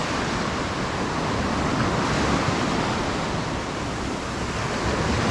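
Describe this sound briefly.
Sea waves breaking and washing up on a beach.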